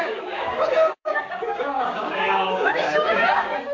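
Chatter of several people talking over one another, broken by a sudden brief gap about a second in.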